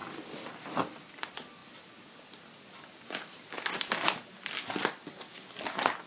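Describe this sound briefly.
Clear plastic sheet protectors in a ring binder crinkling and rustling as pages are handled and turned.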